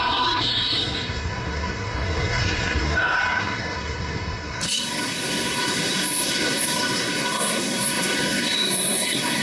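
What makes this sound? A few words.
vehicle horn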